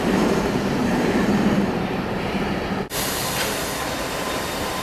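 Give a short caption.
London Underground trains. First a Jubilee line train moves behind platform screen doors, its traction motors giving a whine that slowly rises in pitch.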